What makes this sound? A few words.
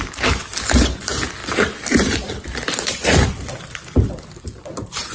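slime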